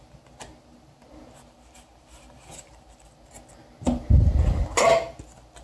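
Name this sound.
booster pack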